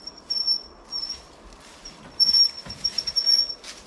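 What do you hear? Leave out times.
Wheelbarrow being pushed over rough forest ground, its wheel giving short high-pitched squeaks again and again, mixed with knocks and rustling footsteps.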